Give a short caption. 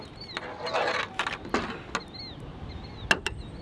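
Long magazine coil spring and plastic follower being handled by hand, with scattered light clicks and ticks as the coils knock together while the follower is worked onto the spring.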